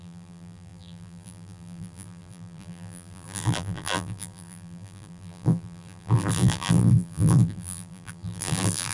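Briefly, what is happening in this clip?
Things being handled close to the microphone.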